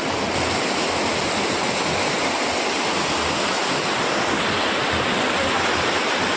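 Fast-flowing muddy floodwater rushing and churning through a canal, a steady loud rush of water.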